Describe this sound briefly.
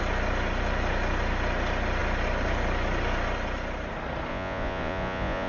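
Renault Magnum 520's six-cylinder common-rail turbo diesel idling steadily, its tone changing character a few times.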